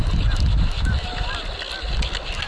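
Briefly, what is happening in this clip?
Repeated short honking bird calls, with a low wind rumble on the microphone.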